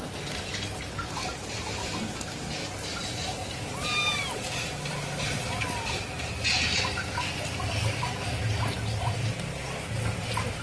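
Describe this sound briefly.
Aquarium water bubbling steadily from the air pump, with a kitten giving a few short, high mews.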